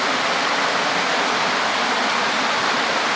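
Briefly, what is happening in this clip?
River water rushing steadily over a rocky bed.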